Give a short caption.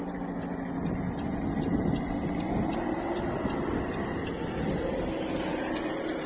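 Radio-controlled scale trucks driving: electric motor and gearbox whine rising and falling in pitch with the throttle.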